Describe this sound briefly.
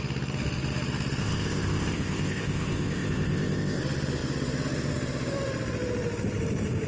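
Mini tractor's diesel engine running steadily under load as it puddles a flooded paddy field on iron cage wheels.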